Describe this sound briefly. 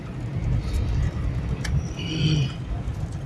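Vehicle engine and tyres rumbling on a bumpy dirt track, heard from inside the cab, with irregular knocks and rattles from the body.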